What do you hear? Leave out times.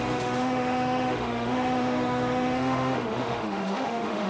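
Peugeot 206 S1600 rally car's 1.6-litre four-cylinder engine running at full race pace, heard from inside the cabin. Its pitch climbs under acceleration and drops sharply several times as the car brakes and shifts down through the gears for corners.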